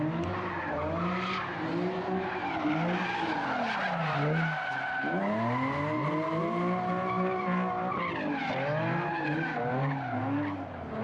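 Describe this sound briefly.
Car engine revving up and down over and over, with the tires screeching as the car spins donuts.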